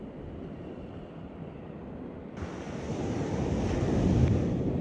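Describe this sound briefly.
Ocean surf breaking and washing up the beach.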